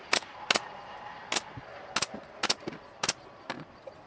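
Pneumatic brad nailer firing brad nails into a cedar frame: about six sharp shots at uneven intervals over roughly three seconds, with a fainter one after them.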